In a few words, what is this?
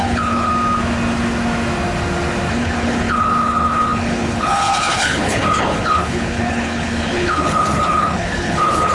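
excavator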